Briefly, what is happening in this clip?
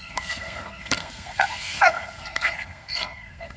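Dutch Shepherd barking in short, sharp bursts at a decoy during protection bite work.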